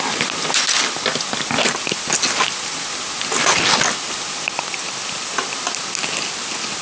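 Handling noise of fingers working a flat ribbon cable into the tiny connector of a thin circuit board on a cutting mat: scattered small clicks, taps and crackles, with one sharp click a little over four seconds in and only faint ticks after.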